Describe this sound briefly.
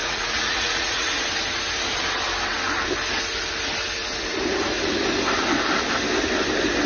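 Greenworks pressure washer spraying a jet of water onto a van's wheel and side panels: a steady hiss of spray striking the bodywork, with a faint steady hum from the washer underneath.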